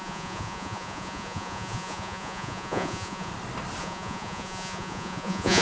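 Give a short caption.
Steady low rumble of car engines and road traffic, with faint indistinct voices.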